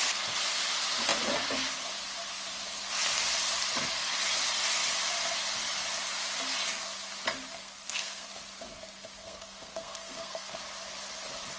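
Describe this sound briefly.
Sliced shallot and garlic crackling and sizzling in hot oil in a stainless steel pan, stirred with a spatula.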